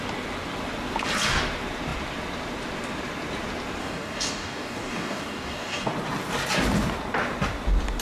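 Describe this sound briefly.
Virutex PEB250 portable edgebander running steadily as it feeds edge banding tape along a panel edge, with scattered knocks and clacks.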